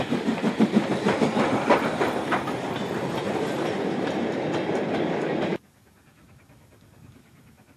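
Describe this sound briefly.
WD Austerity 2-8-0 steam locomotive passing close by with a goods train.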